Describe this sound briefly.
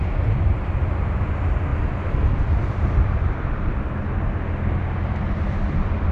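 Heavy-lift cargo ship passing under way, its engines giving a steady low drone.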